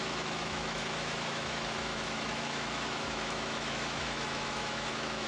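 Toro Multi Force's engine running steadily while its front power broom spins, sweeping hard-packed icy snow off the concrete, with a steady hiss over the engine's hum.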